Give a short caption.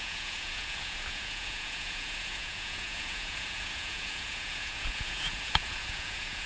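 Floodwater rushing and splashing steadily along the side of a pickup truck as it pushes a bow wave through deep water, heard through an open side window, with a low engine rumble underneath.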